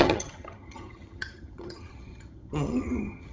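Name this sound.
glass bowl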